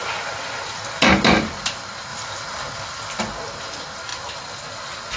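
Chopped green pepper being spooned into a pot of palm oil and fried onions: a faint steady sizzle, with a spoon knocking twice on the cookware about a second in and once more, more lightly, near the middle.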